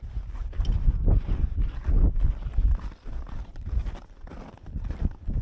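Crampon footsteps crunching in snow, coming unevenly about once a second, with wind buffeting the microphone in a low rumble.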